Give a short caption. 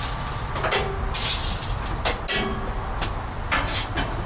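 Scattered light clicks and knocks.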